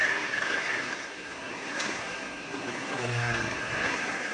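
Electric rotary buffer running at low speed, its buffing pad working one-step polishing compound over wet-sanded automotive clear coat. It gives a steady motor whine with a low hum that swells a little about three seconds in.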